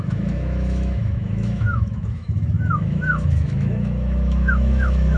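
A steady low motor-like hum runs throughout. Over it, short falling chirps come in twos and threes, from birds in the pigeon loft.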